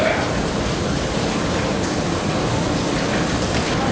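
Steady rushing background noise with a low rumble, without distinct events.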